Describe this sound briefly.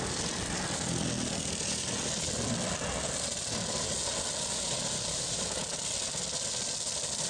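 Bobcat tracked skid steer's diesel engine running steadily under load while its hydraulic brush-cutter attachment mows down tall grass and weeds.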